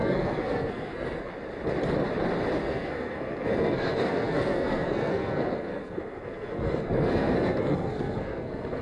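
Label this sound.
wind noise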